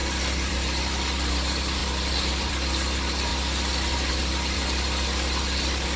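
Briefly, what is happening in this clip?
Snow blower's small gas engine running steadily as it throws snow.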